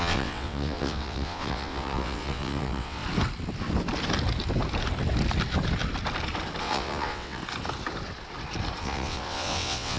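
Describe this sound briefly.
Mountain bike ridden over a dirt trail strewn with dry leaves: wind buffeting the microphone over the rumble of the tyres, with the bike clattering over bumps and two brief squeaks.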